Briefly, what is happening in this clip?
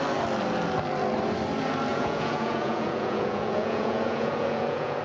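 Sports car engines on a race track.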